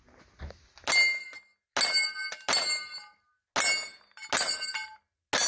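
Six pistol shots in quick succession, about a second apart, each followed by a metallic ring from steel targets being hit.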